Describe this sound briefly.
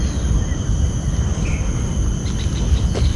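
Insects trilling steadily at several high pitches in garden vegetation, with short bird chirps now and then and a low rumble underneath.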